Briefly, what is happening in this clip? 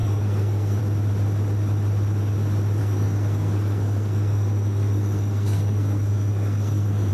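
Cabin noise of a De Havilland Canada Dash 8 Q400 turboprop on final approach.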